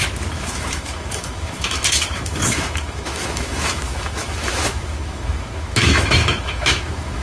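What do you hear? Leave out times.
Bedding being handled and smoothed onto a mattress: fabric rustling and brushing, with a few sharp rustles scattered through.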